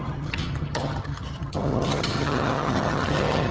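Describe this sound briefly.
Skateboard wheels rolling on concrete, broken by sharp tail pops and the slap of the board landing, several times.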